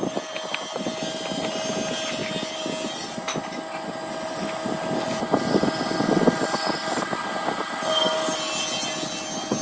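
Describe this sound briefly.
Continuous scraping and rubbing noise of wood being worked.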